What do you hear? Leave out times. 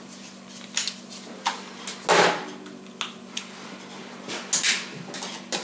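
Hands handling tools and wiring on a fridge's cooling unit: irregular clicks, clacks and rustles.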